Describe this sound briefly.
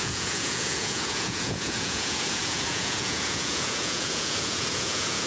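Floodwater rushing through a dam's open spillway gates and churning in the river below: a loud, steady rush of water.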